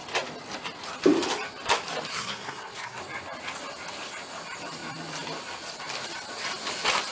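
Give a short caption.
American Staffordshire terrier puppies play-fighting on spread newspaper: the paper crackles and rustles under their paws, with a few short puppy grunts and squeaks.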